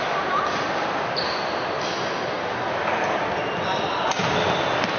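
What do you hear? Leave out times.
Badminton play in a large, echoing hall: sharp racket hits on the shuttlecock, footfalls and short shoe squeaks on the wooden court, over steady background chatter from spectators.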